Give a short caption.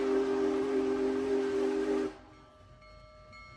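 Union Pacific Big Boy No. 4014's steam whistle blowing a long chord.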